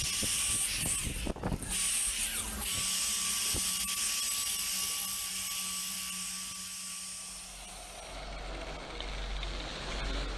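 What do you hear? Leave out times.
Electric rotary polisher running with its pad pressed against a painted truck door panel, a steady motor whine with pad noise.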